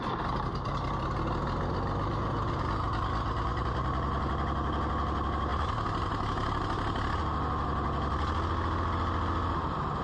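Oliver 1655 tractor's six-cylinder gasoline engine running steadily, still missing on its dead number five cylinder with a new spark plug fitted: the cylinder has no compression, and internal engine damage is suspected.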